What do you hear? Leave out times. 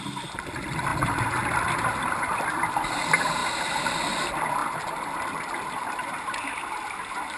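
Scuba diver breathing through a regulator underwater.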